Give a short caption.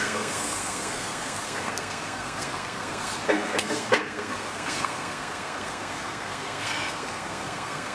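Steady hiss of background room noise.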